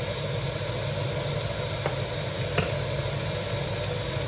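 Tomato sauce sizzling and simmering in a frying pan as it is stirred with a wooden spoon, over a steady low hum; the spoon knocks lightly against the pan twice, about two seconds and nearly three seconds in.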